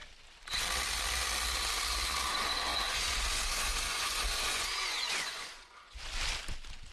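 Milwaukee M12 FUEL Hatchet 6-inch cordless pruning saw, a battery chainsaw with a brushless motor, cutting through a log. It comes up to speed about half a second in, runs steadily with a high whine for about four seconds, then winds down with a falling pitch. A few short knocks follow near the end.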